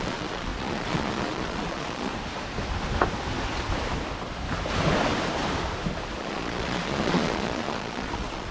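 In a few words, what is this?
lake waves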